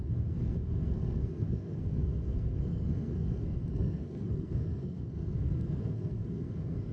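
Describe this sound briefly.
Cabin noise of an Embraer E190 airliner on its takeoff run: a steady, loud rumble from its twin GE CF34-10E turbofan engines and the rolling wheels.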